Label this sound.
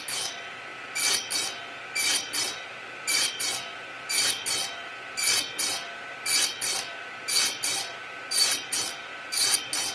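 wood sanding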